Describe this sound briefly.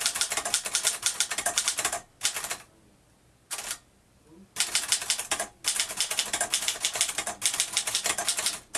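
Typing on a 1949 Moskva Model 2 manual typewriter: rapid runs of typebar strikes in several spurts with short pauses between them.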